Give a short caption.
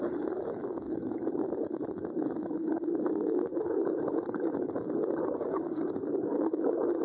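Churning river whitewater heard muffled from inside a waterproof camera housing that is mostly underwater: a steady, loud low rushing.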